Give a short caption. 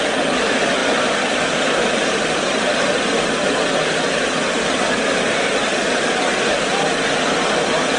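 Steady, even noise with no distinct events, like the hiss and hum of an old recording or a room's background noise.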